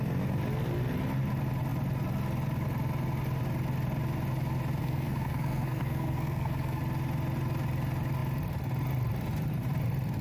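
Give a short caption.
Motorcycle tricycle's engine running steadily on the move, with road and wind noise.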